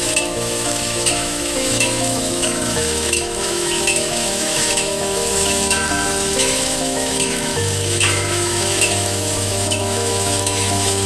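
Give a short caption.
Peanuts sizzling in hot oil in a wide metal wok while a spatula stirs them steadily, scraping against the pan with many short clicks.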